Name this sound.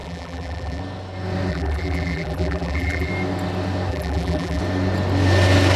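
machinery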